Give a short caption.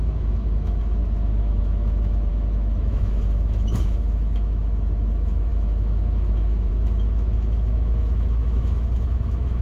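Scania OmniCity single-deck bus under way, heard from inside the passenger saloon: a deep, steady rumble with the engine note rising and falling as it drives.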